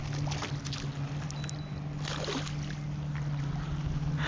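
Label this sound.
fish splashing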